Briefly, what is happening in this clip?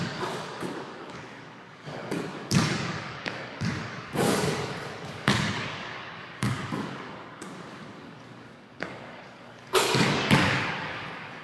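Basketballs bouncing on a hardwood gym floor: a steady run of irregular thuds, each echoing off the walls and ceiling, with a few louder bangs among them.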